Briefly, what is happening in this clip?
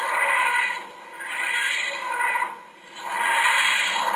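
The TARDIS materialisation sound from Doctor Who.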